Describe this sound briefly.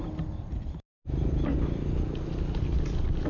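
Bicycle riding over a rough dirt path: low rumble of wind on the action camera's microphone and tyre noise, with scattered knocks and rattles from the bumps.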